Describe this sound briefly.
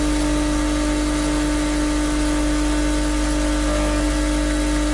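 Telephone pickup-coil recording of the electromagnetic field from a 1996 Tube Stock's GEC Alsthom GTO-VVVF traction inverter: a faint, steady electrical hum centred near 300 Hz with higher overtones and no change in pitch.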